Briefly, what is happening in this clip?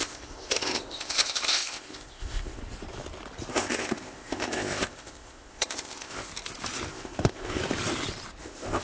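Irregular rustling and handling noises in short bursts.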